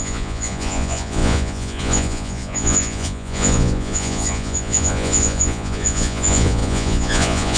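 Inside a RATP city bus on the move: steady low engine and road rumble, with a few knocks from bumps and faint high ticks repeating irregularly from the cabin.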